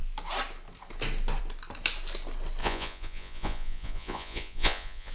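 Plastic shrink wrap being torn and crinkled off a sealed football trading-card box by hand, with a sharp click about four and a half seconds in.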